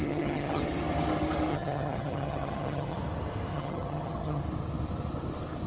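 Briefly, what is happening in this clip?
Diesel engine of a single-drum road roller running as it passes close by and drives away.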